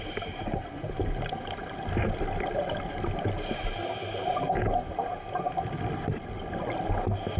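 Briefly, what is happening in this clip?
Scuba regulator breathing heard underwater through the camera housing.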